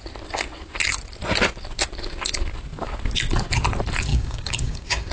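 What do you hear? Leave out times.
Close-miked mouth sounds of a person eating rice and side dishes by hand: chewing with many sharp crunches and wet clicks, uneven and ongoing.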